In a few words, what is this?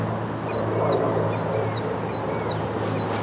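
bird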